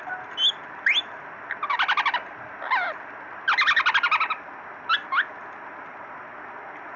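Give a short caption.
Yellow (lutino) ringneck parakeets calling: groups of three to eight quick, high chirps in a row, repeated throughout.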